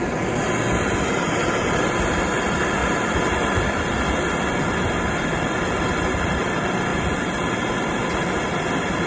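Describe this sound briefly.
Handheld gas torch burning with a steady hiss of flame, heating a seized rear wiper-arm collar so it expands and loosens.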